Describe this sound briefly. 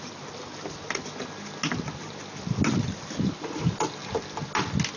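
Irregular sharp clicks and knocks with low rustling as a black fabric half hood is handled and fastened onto a car's body.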